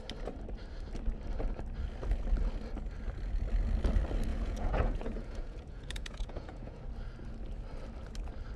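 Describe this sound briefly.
Mountain bike ridden along a dirt singletrack: tyres on the trail over a steady low rumble of wind on the microphone, with bumps and knocks from the bike.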